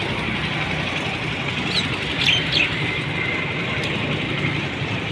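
Steady outdoor background noise with a few short bird chirps about two to three seconds in, and one faint snip of hand pruning shears cutting a rose stem about four seconds in.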